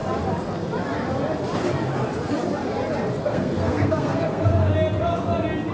Тель-Авив, Израиль - Carmel Market
a walk through Carmel Market during day time